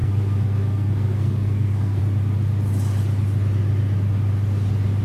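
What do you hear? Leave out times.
Steady low hum with a weaker overtone, unchanging in level throughout.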